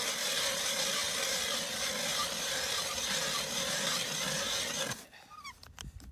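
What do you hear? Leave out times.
Hand-cranked ice auger, freshly rebuilt with new blades, boring through lake ice.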